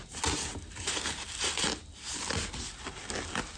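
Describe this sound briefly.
Plastic packaging wrap crinkling and rustling as gloved hands unwrap small accessories, with a few sharp crackles. It comes in two spells of handling with a quieter pause between them.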